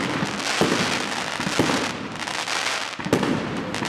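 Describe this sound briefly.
Fireworks display.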